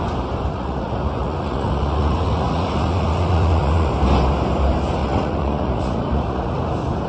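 City street traffic noise: a steady low rumble of passing vehicles that swells and deepens for a couple of seconds in the middle.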